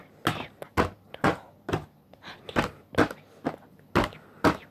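Stiff clear plastic blister packaging of a boxed wooden toy engine crackling and clicking as it is handled, a string of sharp cracks at an uneven two or three a second.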